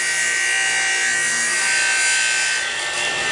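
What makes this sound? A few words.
table saw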